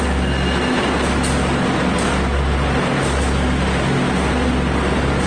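NYC Subway R156 diesel locomotives passing close by in an underground station: a loud, steady diesel engine drone under dense rumbling noise, with irregular sharp clicks.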